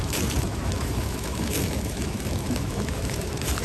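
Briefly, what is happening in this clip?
Campfire embers crackling, with a few sharp pops and ticks scattered through over a steady low background rumble.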